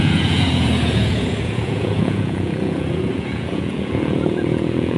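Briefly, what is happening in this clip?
Several motorcycles riding past one after another, their engines revving and rising and falling in pitch as they come and go, often overlapping.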